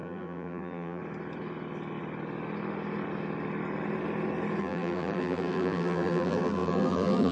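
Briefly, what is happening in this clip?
Scale RC crawler's onboard engine-sound unit playing a simulated engine note at a steady pitch.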